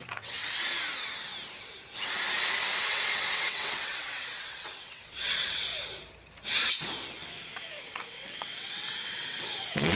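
Corded electric drill running in several short runs against a cement-board wall panel, its motor speeding up and winding down between runs, with a knock near the end.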